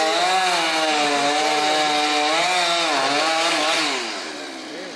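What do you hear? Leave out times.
Two-stroke chainsaw running at full throttle as it cuts into a palm trunk, its pitch wavering as the chain bites.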